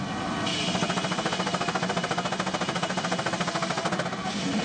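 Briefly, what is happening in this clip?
Circular sawmill running, its large blade sawing a log on the moving carriage. It makes a dense, steady mechanical clatter with a high whine, and the tone shifts a few times.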